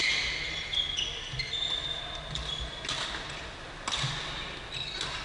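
Badminton rally: sharp cracks of rackets striking the shuttlecock, four in all, the last three about a second apart, with shoes squeaking on the court floor in between.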